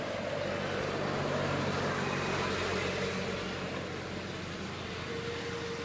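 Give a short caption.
Motor vehicle driving past.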